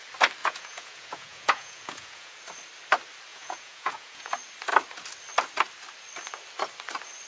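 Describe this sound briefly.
Hollow bamboo pieces clacking and knocking against each other and on a bamboo-pole floor as they are handled and laid.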